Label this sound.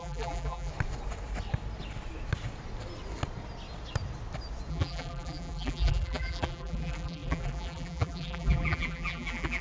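volleyball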